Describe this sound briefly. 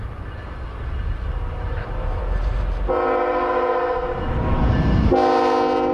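A low rumble.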